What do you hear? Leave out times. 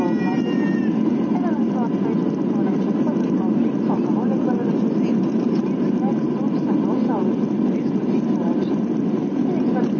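Cabin noise of an Airbus A320-family airliner in flight, heard from a window seat: a steady, dense rush of engines and airflow with a faint steady tone. Faint passenger voices come and go under it.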